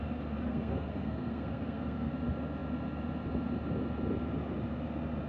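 Yanmar YH850 combine harvester's diesel engine running steadily, a constant loud drone with a thin, steady high whine over it that fades out about four and a half seconds in.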